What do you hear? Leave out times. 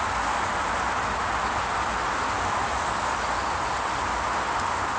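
Steady roar of distant motorway traffic, with wind rumbling on the microphone.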